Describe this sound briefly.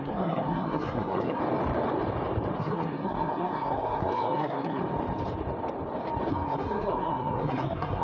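Passenger train running at speed, heard from an open coach door: a steady rumble of wheels on rail mixed with rushing air.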